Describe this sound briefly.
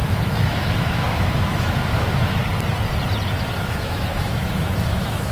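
Steady low rumble of a McDonnell Douglas MD-80-series jet airliner's engines at idle as it taxis.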